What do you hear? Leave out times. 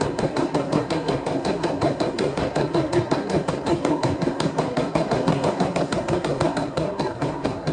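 CNY E960 embroidery machine stitching a design, with rapid, even needle strokes.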